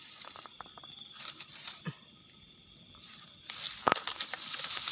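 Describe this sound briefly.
Hands handling dry twigs and leaves while building up a small campfire.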